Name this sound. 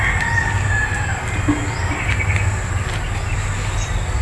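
rooster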